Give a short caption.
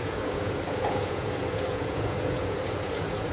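Sliced onions frying in oil in a pan, a steady soft sizzle, with a faint steady hum underneath and a couple of light clicks.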